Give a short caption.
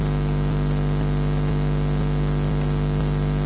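Steady electrical hum made of many constant tones, with faint irregular crackling clicks over it, on a nest camera's audio feed.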